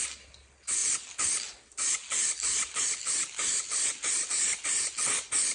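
Aerosol spray-paint can hissing in short bursts as the second, final colour coat goes onto car door handle parts. The bursts are sparse at first, then come about twice a second.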